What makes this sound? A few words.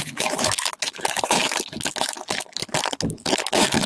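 foil wrapper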